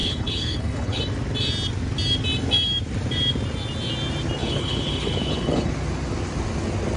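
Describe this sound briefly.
Motorcycle engines running as a large group rides along, heard from one of the bikes with a steady low rumble.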